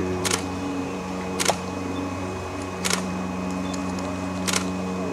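A camera shutter clicks four times, each a quick double click, spaced about one to one and a half seconds apart. A faint steady low hum runs underneath.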